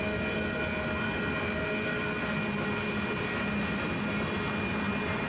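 Freight train cars rolling past at a grade crossing: a steady rumble of wheels on the rails with several steady high tones held over it.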